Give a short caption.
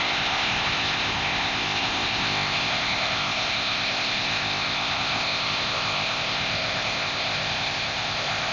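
Diesel engines of a Massey Ferguson 385 and an Al-Ghazi tractor running steadily under heavy load as the two tractors, hitched in tandem, pull a trolley piled with sugarcane.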